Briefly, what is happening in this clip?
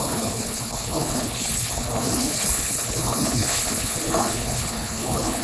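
Meat and stock boiling hard and hissing in a large pot for Kabuli pulao.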